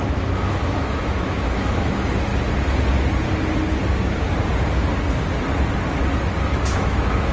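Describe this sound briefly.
Steady low rumble of a moving escalator mixed with city traffic noise.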